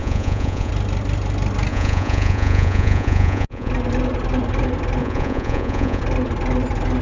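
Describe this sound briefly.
Tractor diesel engine running steadily while pulling a loaded trailer.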